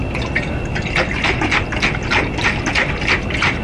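Takeya kids insulated water bottle shaken hard upside down, the water inside sloshing in a quick, even rhythm with each shake, starting about a second in. It is being shaken to test the closed spout lid for leaks.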